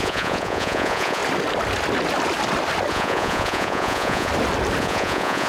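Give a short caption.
Steady rush of wind and water, with splashing from people wading through river shallows.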